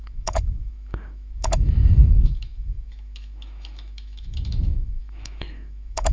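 Typing on a computer keyboard, a run of light key ticks, mixed with sharp mouse clicks that come in pairs near the start, about one and a half seconds in and near the end.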